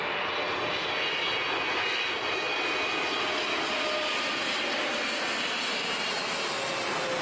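Boeing 777-300ER's twin GE90 turbofan engines at approach power as the airliner passes low overhead on final approach with its gear down: a steady, loud jet roar with faint whining tones that slowly drop in pitch toward the end as it goes by.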